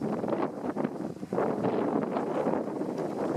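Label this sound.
wind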